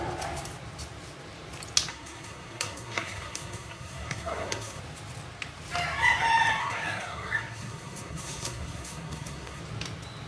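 Origami paper being creased and folded, with short crinkles and taps over a steady low hum. About five and a half seconds in, a single drawn-out animal call of nearly two seconds sounds in the background, dropping in pitch at the end; it is the loudest sound.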